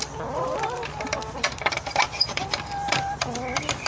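Domestic hens clucking in short, low calls, with scattered sharp taps and clicks throughout.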